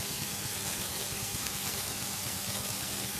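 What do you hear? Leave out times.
Steady hiss of an aircraft headset intercom and radio audio feed, with a faint steady low hum underneath.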